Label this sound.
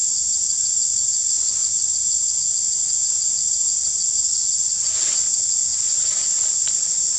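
insects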